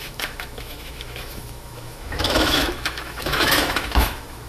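A few light clicks of a plastic cap being screwed onto a jug, then a kitchen drawer sliding open and shut with a rattle, closing with a sharp thump about four seconds in.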